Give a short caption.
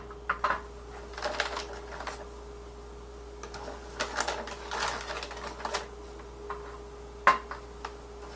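Sweet potato fries clicking as they are dropped one at a time onto a baking pan, with the plastic bag of fries crinkling now and then between them. A steady faint hum runs underneath.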